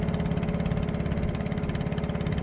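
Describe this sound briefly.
Motor of a small wooden boat running steadily under way, an even engine hum with rapid regular firing pulses.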